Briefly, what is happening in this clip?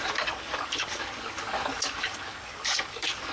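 Eating with chopsticks from porcelain bowls and metal pots.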